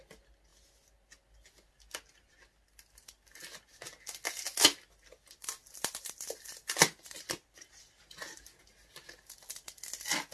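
Paper wrapping torn and crinkled by hand as a wrapped gift is opened. Irregular rustles and sharper rips, sparse at first, with the loudest about four and a half seconds in and again about six and a half seconds in.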